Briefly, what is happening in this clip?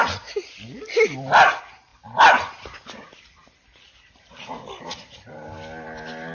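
A dog barking at a rooster in short, sharp barks.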